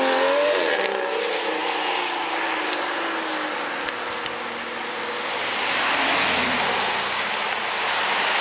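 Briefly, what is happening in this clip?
Sports car engines revving hard as the cars accelerate away, one after another. Each pitch climbs and drops through the gear changes, and one pass switches abruptly to the next.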